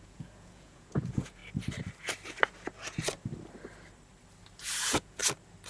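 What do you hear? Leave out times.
Handling noise from hands working at a paper page: scattered small taps and clicks.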